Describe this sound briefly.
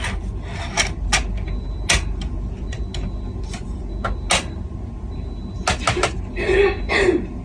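Scattered sharp clicks, taps and light rustling of hard plastic being handled.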